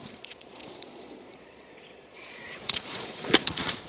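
A 60-degree wedge striking a golf ball out of the rough: one sharp click near the end, after a softer tick just before it, over quiet outdoor background.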